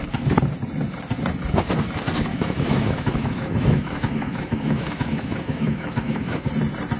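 Scale model of an 1895 reversible steel mill steam engine running steadily under low pressure, a low continuous running noise with a few light clicks.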